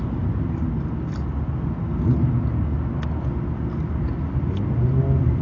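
Steady low car rumble heard from inside the cabin, swelling slightly a couple of times, with faint clicks of chewing.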